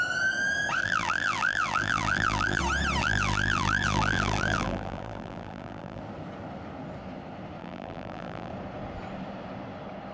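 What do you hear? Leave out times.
Fire engine siren switching on with one rising wail.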